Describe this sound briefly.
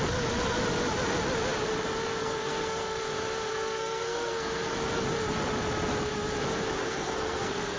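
Radio-controlled model aircraft in flight, recorded on board: its motor and propeller give a steady droning note over heavy wind rush on the microphone.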